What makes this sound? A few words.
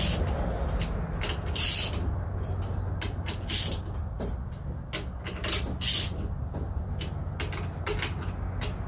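ratchet wrench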